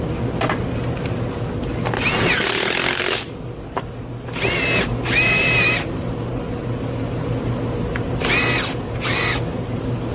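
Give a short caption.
A cordless impact wrench runs in five short bursts.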